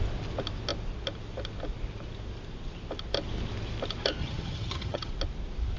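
Irregular light clicks, two or three a second, over a low steady rumble.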